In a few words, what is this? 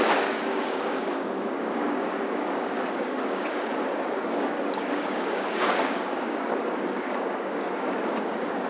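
surf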